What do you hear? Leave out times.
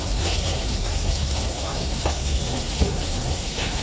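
Chopped onion and masala mix sizzling on a large oiled flat griddle (tawa), a steady hiss over a low hum, with faint voices in the background and a few light clicks.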